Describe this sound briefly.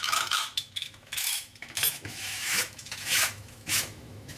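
Cordless drill driving screws into a Kydex holster in five short whining bursts.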